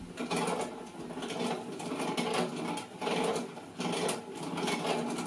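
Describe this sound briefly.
Barnes No. 5 velocipede lathe, a foot-powered screw-cutting metal lathe, running under pedal power: its cast-iron treadle, gears and bearings clatter, and the sound rises and falls in a regular rhythm with the pedalling. Lighter metallic clinks of the treadle being set come before the rhythm settles in.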